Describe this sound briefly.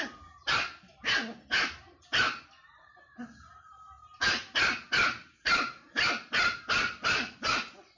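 Puppy barking at an older dog in quick volleys of sharp, high-pitched yaps, five to nine barks at a time with short pauses between; really noisy play-barking that pesters the bigger dog.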